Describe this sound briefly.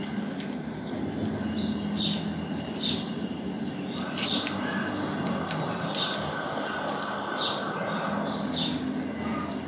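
Small birds chirping outdoors.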